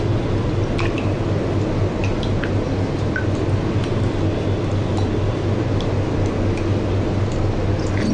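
Spoon stirring thick spiced yogurt in a glass bowl: faint wet squishing with scattered light clicks of the spoon against the glass, over a steady low hum.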